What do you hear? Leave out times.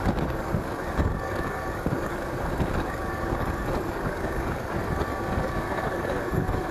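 Yamaha DragStar Classic's V-twin engine running steadily under way, with heavy wind and road rumble.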